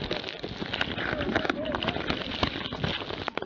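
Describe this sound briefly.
Camera strapped to a running hunting dog, jolted and scraped: a dense clatter of knocks and rustles against fur and brush, with wavering voice-like sounds among them.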